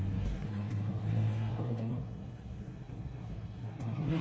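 Steady low hum with paper rustling near the end as a phone's printed quick start guide is handled.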